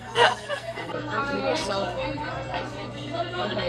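Chatter: several people talking over one another, with a brief loud burst about half a second in.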